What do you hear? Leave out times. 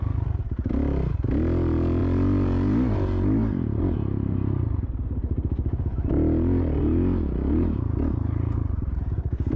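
Dirt bike engine being ridden, its revs rising and falling over and over.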